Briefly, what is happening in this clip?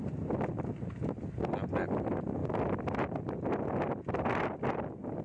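Wind buffeting the microphone: a loud, gusting rumble that rises and falls.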